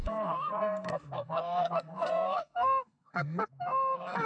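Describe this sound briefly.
A flock of Canada geese honking, with many short calls overlapping in quick succession.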